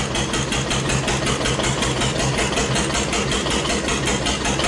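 1941 Witte CD 12-horsepower single-cylinder diesel engine driving its generator, running with a fast, even beat under heavy electrical load. It is pulled down below speed, with frequency and voltage sagging, which the owner puts down to slop in the governor linkage.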